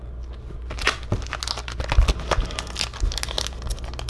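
Foil Pokémon card booster pack being crinkled and torn open by hand. Dense sharp crackling starts about a second in and goes on as the wrapper is worked open.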